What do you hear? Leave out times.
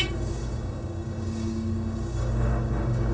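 Dover Oildraulic hydraulic elevator travelling upward: a steady hum from the hydraulic system.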